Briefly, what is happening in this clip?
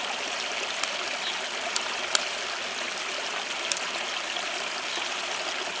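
Steady rush of flowing river water, with a few scattered sharp clicks.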